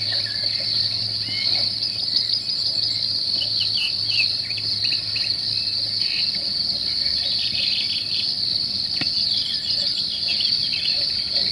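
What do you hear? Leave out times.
Crickets chirring: a faint, steady high-pitched insect chorus, with short scattered chirps over it.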